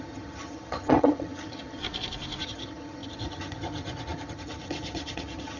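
A sharp knock about a second in, then quick repeated scratching and rubbing strokes on a microwave control-panel circuit board as grime, which may be leaked tape adhesive, is worked off it.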